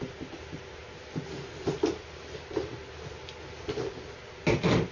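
A knife slitting the packing tape on a small cardboard box, with light scraping and rustling, then the cardboard flaps being pulled open, loudest near the end.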